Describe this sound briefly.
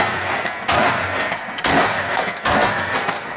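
Semi-automatic AR-style rifle firing a string of about seventeen shots, mostly in quick pairs with short pauses between them, each shot ringing off in echo.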